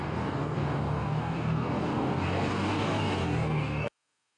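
Steady street traffic noise with a low engine hum, cutting off suddenly about four seconds in.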